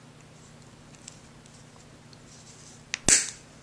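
A small steel coil spring being snipped through with the cutting jaws of pliers. There is a faint click, then one sharp, loud snap about three seconds in as the wire parts, dying away quickly.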